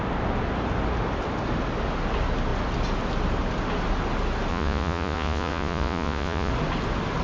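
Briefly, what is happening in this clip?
Torrential rain pouring down steadily, heard from under an awning, as a dense even hiss on the wet pavement with scattered drop ticks.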